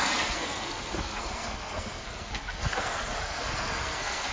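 Small waves washing onto a sandy shore, with wind on the microphone.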